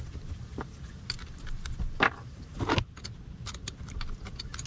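Small metal engine parts and hand tools clicking and clinking during hand assembly of a motorcycle engine's top end, with two louder handling noises about two and three seconds in.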